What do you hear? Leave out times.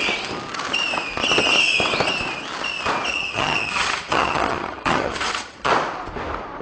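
New Year's fireworks and firecrackers going off in quick, irregular succession, sharp bangs overlapping one another.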